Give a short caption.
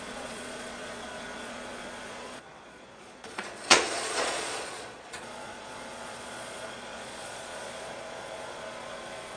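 Bakery kitchen work sounds: a handful of sharp knocks and clatters.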